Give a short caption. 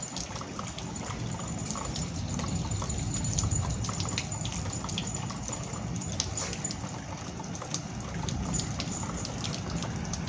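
Steady rain falling, with many separate drops and drips tapping close by.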